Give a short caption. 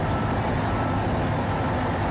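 Heavy diesel truck engine running steadily under load as the oversize rig moves slowly.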